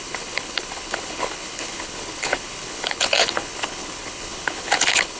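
A spoon stirring rice in a cooking pot: a few light taps against the pot and two short scraping rustles, about three and a half and five seconds in.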